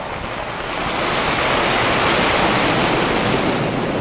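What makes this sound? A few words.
water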